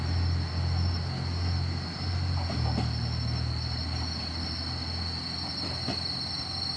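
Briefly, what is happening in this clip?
Single-car diesel railcar pulling away and receding down the line.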